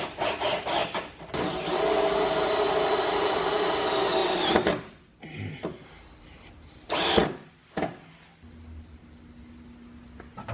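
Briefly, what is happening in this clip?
Cordless drill driving screws up into a car's underbody to fasten a steel skid plate. It makes several long, steady runs of motor whine, with clusters of short trigger-pull bursts between them.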